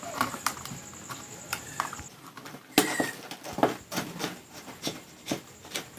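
Light clicks and taps of a screwdriver tester on the screws of a bulb holder being tightened onto a wooden board, then a sharper knock about two and a half seconds in and more small taps as the board and wires are handled.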